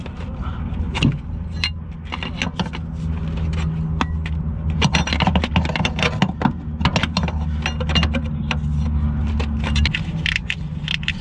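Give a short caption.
Wrench clinking and scraping against a Jeep 4.0L's oil pressure sending unit as the sender is worked loose, with many irregular sharp metal clicks and taps.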